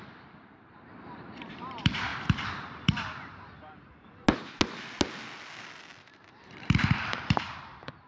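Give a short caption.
Fireworks display: aerial shells bursting in sharp bangs throughout, many coming in quick clusters of several at once.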